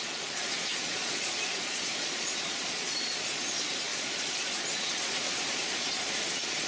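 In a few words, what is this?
faucet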